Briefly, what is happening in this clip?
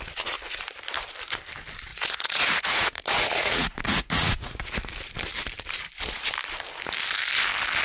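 Blue hook-and-loop (Velcro) strips being peeled apart slowly, a long crackling rip of the hooks pulling free of the loops, in several drawn-out pulls with short pauses between them.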